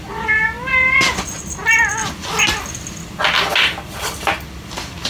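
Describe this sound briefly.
Domestic cat meowing insistently, two or three wavering calls in quick succession, begging for food or treats.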